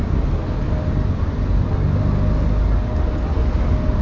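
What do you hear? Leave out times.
Steady city street noise: a low hum of road traffic along a busy street.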